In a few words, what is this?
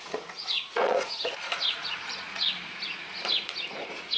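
drill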